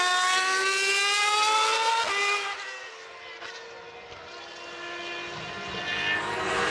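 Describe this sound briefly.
Ferrari racing cars, a former Formula 1 car and a sports prototype among them, passing one after another at full throttle. Their high-revving engines climb steadily in pitch as they accelerate through each pass, with sudden breaks between passes.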